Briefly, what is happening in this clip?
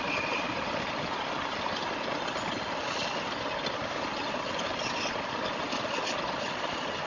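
Electric wood lathe running while the spinning wood is worked.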